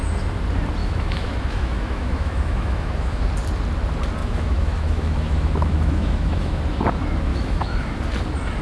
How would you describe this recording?
A beautiful park with lots of water and its inhabitants in Arnhem.